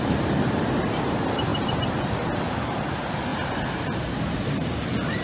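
Ocean surf breaking and washing in around the shore: a steady rush of waves.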